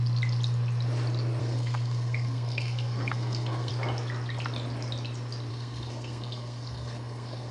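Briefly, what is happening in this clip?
Water trickling and dripping along shallow clay channels, a scatter of small drips and splashes, over a steady low hum.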